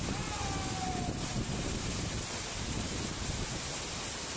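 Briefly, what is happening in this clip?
Tall waterfall plunging onto rocks: a loud, steady rush of falling water, with gusts of wind buffeting the microphone.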